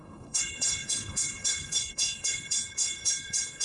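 Railroad grade-crossing bell starting about half a second in and ringing rapidly and steadily, about four strikes a second, each strike leaving a lingering metallic ring: the crossing warning triggered by an approaching train.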